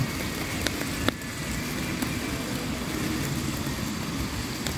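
Wood campfire burning, giving three sharp crackling pops, the loudest just over a second in, over a steady low rumble.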